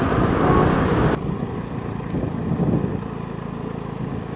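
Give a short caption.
A vehicle running.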